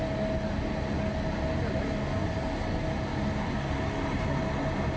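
Gornergrat Bahn rack-railway train running: a steady low rumble with one steady high tone over it.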